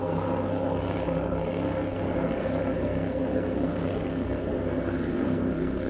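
Steady drone of an engine, holding one pitch throughout.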